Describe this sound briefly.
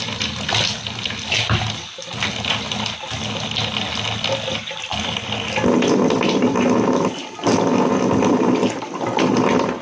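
Water running from a bathtub faucet and splashing as hair is rinsed under it to wash out hair dye.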